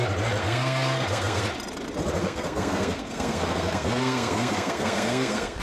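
Handheld petrol leaf blower running, its engine note rising and falling.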